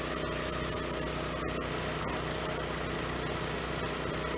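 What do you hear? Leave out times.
Engine of a small firewood processor running steadily.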